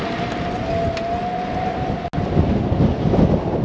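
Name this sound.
bell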